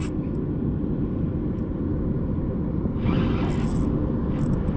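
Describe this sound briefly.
Steady wind rumble buffeting the microphone over choppy water, with a few brief higher-pitched squeaks or hisses coming and going.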